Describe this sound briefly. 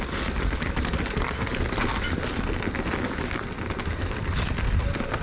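Mountain bike rolling down a wet singletrack: a steady rumble of tyres on the trail with scattered clicks and rattles.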